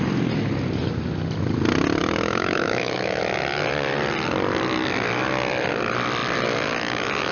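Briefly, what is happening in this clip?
Motocross bike engines revving hard and falling back over and over as the riders accelerate, shift and brake around the track.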